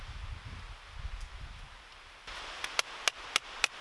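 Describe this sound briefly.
Wind gusting on the microphone.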